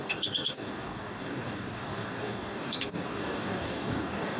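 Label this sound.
finch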